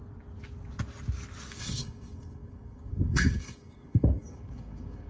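Handling noise of a Tesla portable charging cable and its blue 32-amp commando adapter being fitted: a light click, some rustling, a knock about three seconds in, then a sharp click about four seconds in, the loudest sound, as the adapter goes on.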